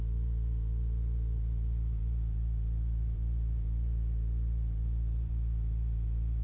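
2016 Subaru WRX's turbocharged 2.0-litre flat-four idling steadily through a stock header, Cobb catted J-pipe and Cobb titanium cat-back exhaust: an even, low drone that holds one pitch throughout.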